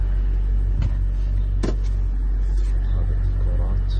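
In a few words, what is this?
car engine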